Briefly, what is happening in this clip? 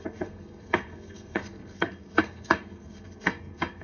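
Hands patting and pressing oiled, sticky focaccia dough into a ceramic baking dish.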